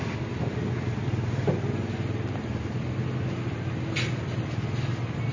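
Motorcycle engines running steadily as bikes ride through floodwater on the road, with a short sharp click about three and a half seconds in.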